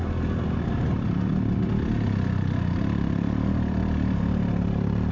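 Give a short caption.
Enduro dirt bike engine running hard under the rider, its pitch rising and falling again and again as the throttle is opened and closed over rough trail.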